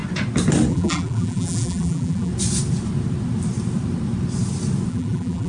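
A few light clicks and one sharp knock about half a second in as a plastic hairbrush is set down and a comb picked up, then soft swishes of a comb through wig hair, over a steady low hum.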